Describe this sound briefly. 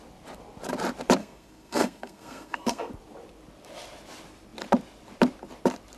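Wood being shaved with a knife: about nine short, sharp cutting strokes at uneven intervals.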